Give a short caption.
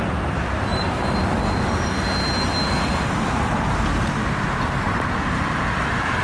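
Airbus A320's CFM56 jet engines passing overhead.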